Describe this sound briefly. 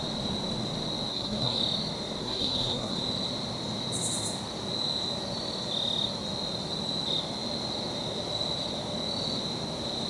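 Steady high-pitched chorus of crickets trilling.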